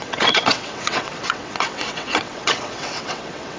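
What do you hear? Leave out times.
Scissors snipping through a ruled cardstock index card.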